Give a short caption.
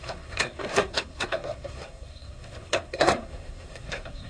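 Irregular clicks, knocks and rubbing of a 1986 Ford F-150's headlamp bezel and trim being wrestled back into place against the grille by hand.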